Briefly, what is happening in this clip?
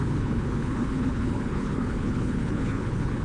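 Steady low rumble with a faint hum, like distant traffic or building machinery, running evenly without any distinct events.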